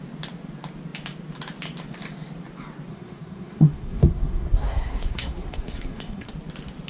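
Scissors snipping into a chocolate bar's wrapper, then the wrapper crinkling and tearing as it is pulled open by hand: a string of sharp clicks and rustles, with a low thump about halfway through.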